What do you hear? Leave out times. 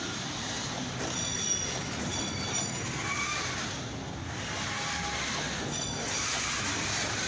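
Loaded freight-train flatcars rolling past close by: a steady rumble of steel wheels on rail, with brief high-pitched wheel squeals several times.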